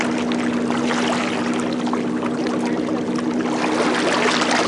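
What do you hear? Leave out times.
Steady motor hum.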